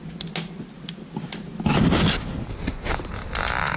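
Wood fire crackling in a wood stove with its door open: scattered sharp pops, with a louder burst of rushing noise about halfway through.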